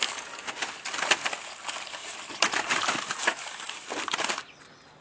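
Bitter bamboo shoot scraps rustling and clattering as they are shaken out of a woven bamboo basket into a wooden hutch, a dense crackle full of sharp clicks that stops abruptly near the end.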